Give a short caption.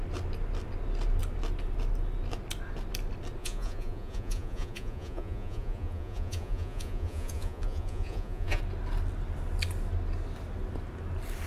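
Close-up chewing of a crisp lettuce and vegetable salad, with many small crunching clicks spread irregularly throughout, over a steady low hum.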